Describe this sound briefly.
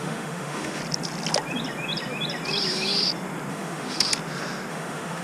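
A hooked rainbow trout being played in the river.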